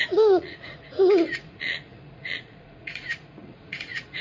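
A toddler giving two short, wavering laughing squeals, followed by several short clicks.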